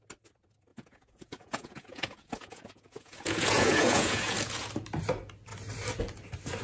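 Cardboard packaging handled with small clicks and taps, then a loud crinkling rustle of a clear plastic bag as the wrapped brush is pulled out of the box, loudest about three and a half seconds in. More taps follow as the cardboard insert is lifted out.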